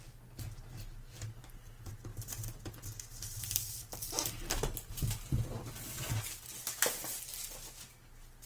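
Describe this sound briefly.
Hands handling a cardboard smartphone box and loose plastic wrap.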